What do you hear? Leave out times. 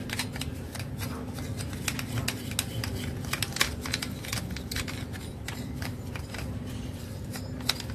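Irregular light clicks and ticks of hand tools and small metal brake parts being handled during scooter brake pad work, over a low steady hum.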